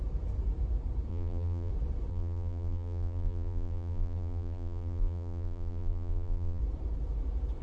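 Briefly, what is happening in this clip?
Steady low rumble of a V/Line passenger train running along the track, heard from inside the carriage.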